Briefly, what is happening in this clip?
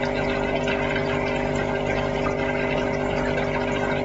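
Aquarium filter running: a steady trickle of water over a constant pump hum.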